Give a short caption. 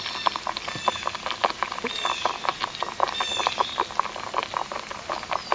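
A backpacking gas canister stove burning steadily under a metal mug, with birds chirping.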